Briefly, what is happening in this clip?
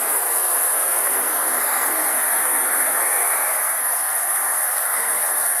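Steady rain falling on leaves and grass, an even hiss with no breaks.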